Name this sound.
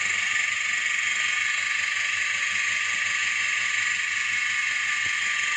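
milking machine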